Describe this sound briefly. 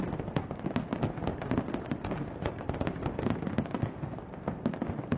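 Aerial fireworks barrage: a continuous, rapid run of shell bursts and crackling, with many sharp bangs close together.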